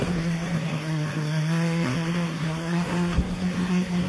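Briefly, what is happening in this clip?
Scratch-built tricopter's three motors and propellers whirring in flight, heard from its onboard camera, the pitch rising and falling as the throttle changes.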